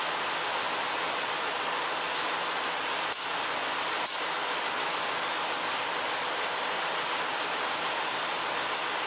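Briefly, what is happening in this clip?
A steady rushing hiss at an even level, with a handful of sharp metallic clicks and knocks of hand tools scattered through it.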